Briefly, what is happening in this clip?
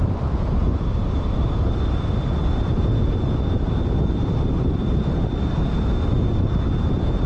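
Steady road noise of a car driving at speed: a low, even rumble of tyres and wind, with a thin, constant high whine running through it.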